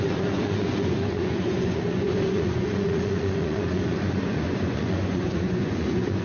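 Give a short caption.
Freight train of tank cars and covered hoppers rolling past, with a steady rumble of wheels on the rails.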